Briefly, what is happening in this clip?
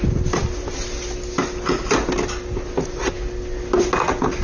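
Metal food cans being picked up, set down and shifted on a pantry shelf: a string of irregular clinks and knocks, over a steady hum.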